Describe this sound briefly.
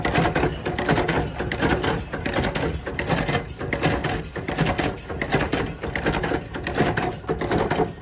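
Spoon-making machinery in a steel spoon factory: fast, uneven metallic clattering and clicking, with a steady hum underneath.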